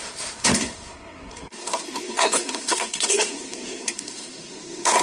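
Click-type torque wrench working the cylinder-head bolts of a Ford Ranger OHV engine: sharp single clicks and light metallic knocks, several in quick succession about two to three seconds in and one more near the end. Each click is the wrench breaking over as a head bolt reaches the set torque of 70 on the final pass.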